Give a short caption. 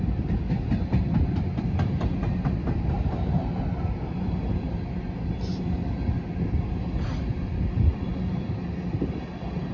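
Empty coal cars of a freight train rolling past, their steel wheels rumbling steadily on the rail with clickety-clack over the joints.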